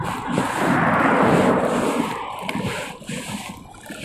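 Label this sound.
car horn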